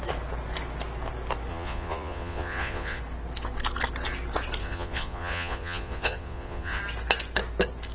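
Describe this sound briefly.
Close-up eating sounds: chewing.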